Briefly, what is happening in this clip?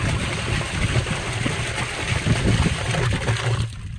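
Water being poured into a partly filled drum.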